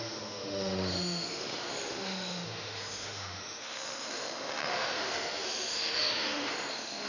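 Radio-controlled model airplane flying overhead, its motor buzzing with a pitch that slides down and then up again as it passes and changes throttle.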